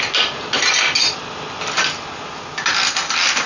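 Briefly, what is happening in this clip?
Metal bolts, nuts and U-bolts clinking and rattling against a metal boom-to-mast bracket plate and square aluminium boom as the bracket is fitted together by hand.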